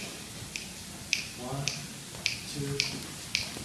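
Fingers snapping a steady beat, a little under two snaps a second, counting off the tempo just before a jazz combo starts to play.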